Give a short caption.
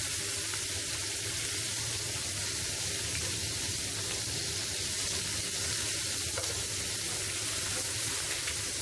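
Masala-coated prawns sizzling steadily as they shallow-fry in coconut oil in a non-stick pan, with a few faint clicks now and then from a metal spoon turning them.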